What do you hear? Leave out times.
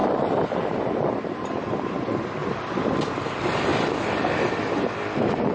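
Motorcycle ride through street traffic.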